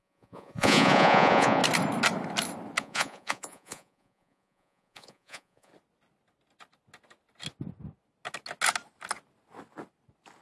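A single shot from a WWII .303 bolt-action rifle about a second in, echoing and dying away over about two and a half seconds. Scattered sharp clicks follow, and a short cluster of metallic clicks and knocks near the end as the rifle is handled.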